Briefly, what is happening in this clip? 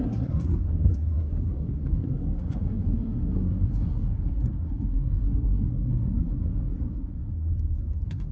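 BMW E83 X3's engine heard from inside the cabin while driving: running low.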